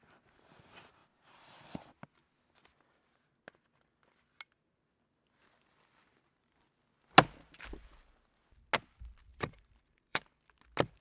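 Axe chopping a thin birch pole laid across a log: about six sharp wooden chops in the last five seconds. Before that, soft rustling and a few light knocks.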